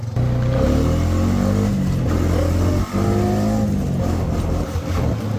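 ATV engine under way with its pitch rising as it accelerates. The sound breaks off briefly about three seconds in, then the engine runs on steadily.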